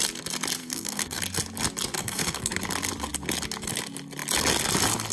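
Holographic foil packet crinkling continuously as hands squeeze and pull at it to open it.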